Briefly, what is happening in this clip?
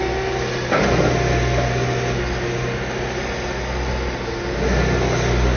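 Liebherr 936 crawler excavator's diesel engine running steadily as the machine swings its boom and digs with the bucket.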